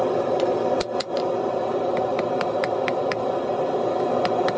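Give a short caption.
Hand hammer striking a hot steel bar on an anvil, many quick blows in runs, over a steady rushing noise.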